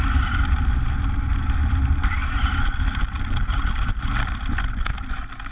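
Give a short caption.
Radio-controlled buggy driving, heard from a camera mounted on the car: the motor whine rises in pitch each time it speeds up, over a heavy, steady rumble from the chassis and tyres as it runs from pavement onto grass.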